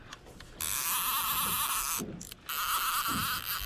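Fishing reel whirring with a fast ratcheting buzz. It starts about a second in, stops briefly around the middle, then runs on.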